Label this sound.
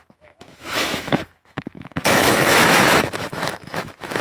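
voices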